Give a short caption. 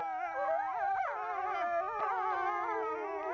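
A pack of grey wolves howling in chorus: several overlapping voices, each gliding up and down in pitch.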